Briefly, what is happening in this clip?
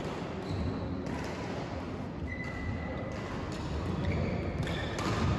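Badminton rally: a string of sharp knocks and thuds from racket hits and footwork on the court, with a few short high squeaks.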